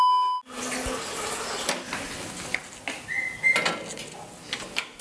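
A loud, steady test-tone beep, the kind played over TV colour bars, lasting under a second. It is followed by metal cookware knocking and clinking on the stove, with a brief high tone a little past the middle.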